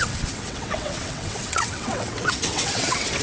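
Young puppies squeaking faintly, a scatter of short high squeaks and whimpers, with one brief click about one and a half seconds in.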